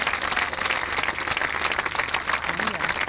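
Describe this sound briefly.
Large crowd applauding steadily, a dense sustained clatter of clapping.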